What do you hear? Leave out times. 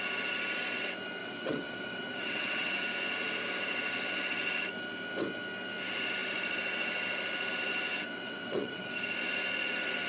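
A CNC lathe is machining an aluminium turbo compressor housing under flood coolant, with a steady spindle whine over the hiss of cutting and spray.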